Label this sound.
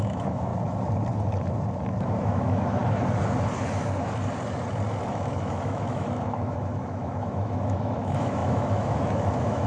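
car interior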